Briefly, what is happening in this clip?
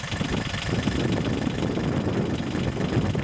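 John Deere 3520 compact tractor's three-cylinder diesel engine running with a steady low throb.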